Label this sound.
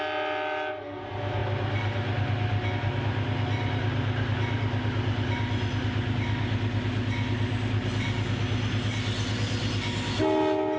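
train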